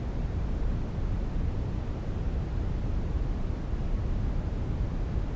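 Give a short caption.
Steady, unchanging brown noise: an even rush that is deep and full at the bottom, with little treble.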